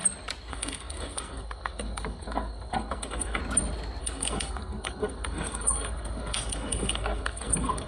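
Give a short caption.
Irregular light clicks, clinks and knocks from a crew raising a framed wall with pump jacks, the metal jacks and lumber being worked.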